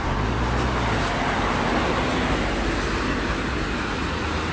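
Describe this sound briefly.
Road traffic driving past.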